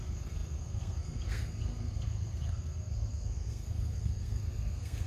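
Steady high-pitched drone of insects over a low rumble, with a faint brief rustle about one and a half seconds in.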